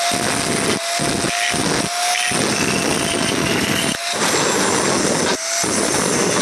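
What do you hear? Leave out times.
Angle grinder running against a steel knife blade, grinding it with a steady hiss and a whine from the motor.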